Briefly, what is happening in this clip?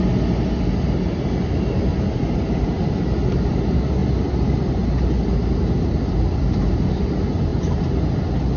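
Steady cabin noise of an Airbus A321neo airliner in flight, a loud low rumble of engines and airflow heard from inside the cabin at a window seat.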